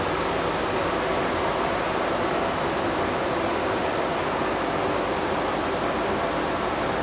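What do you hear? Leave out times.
Factory machinery running: a steady, even rushing noise with a faint hum underneath.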